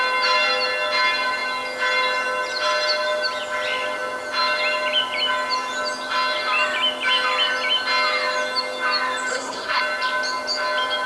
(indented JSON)
{
  "title": "neoscenes: Volker's patio in spring",
  "date": "2008-04-25 15:09:00",
  "latitude": "50.92",
  "longitude": "7.18",
  "altitude": "159",
  "timezone": "Europe/Berlin"
}